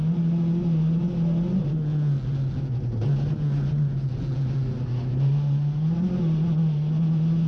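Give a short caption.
Rally car engine heard from inside the cockpit, held at high revs at full attack on a gravel stage, the pitch dropping briefly several times as the driver lifts and shifts gear.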